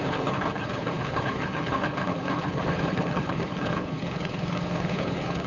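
Foam shredding machine running, driven by a small engine, with a steady mechanical drone and a high whine that drops out about three and a half seconds in.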